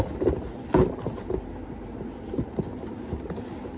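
A pair of Supreme x Nike Dunk Low sneakers set down on a cardboard shoebox: two sharp knocks about a second apart, then a few faint taps as they are shifted into place.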